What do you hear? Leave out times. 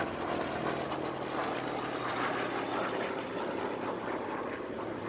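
A MiG-15 turbojet fighter and a Hawker Sea Fury propeller fighter flying past together in formation.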